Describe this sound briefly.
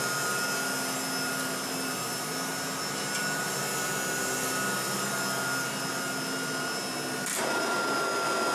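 Kirby Tradition 3CB upright vacuum cleaner running with its carpet brush roll, pushed over carpet with a steady whine.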